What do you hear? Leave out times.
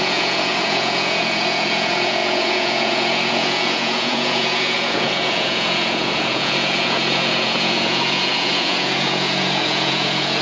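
Mariner 2 hp single-cylinder two-stroke outboard motor running steadily just after starting, its propeller churning water in a test tank.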